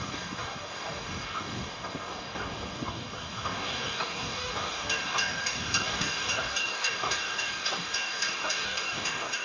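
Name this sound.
steam locomotive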